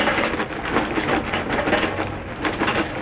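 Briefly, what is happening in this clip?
Charcoal briquettes pouring from a paper bag into a metal kettle grill bowl, a continuous dense clatter of many small clicks.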